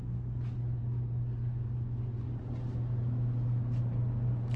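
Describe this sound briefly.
Steady low hum of a car running, heard from inside, slowly growing louder.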